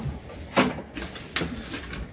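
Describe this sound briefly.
A cardboard shipping box being cut open with scissors and handled, with a few sharp knocks and scrapes of cardboard.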